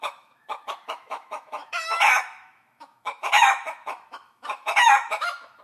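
Chicken clucking in quick short clucks, then giving three longer drawn-out calls from about one and a half seconds in.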